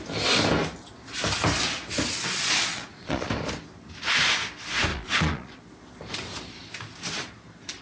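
Bare feet stepping and shuffling on a wooden floor, mixed with rubbing and brushing sounds from movement close to the microphone. A sharper thump comes about five seconds in.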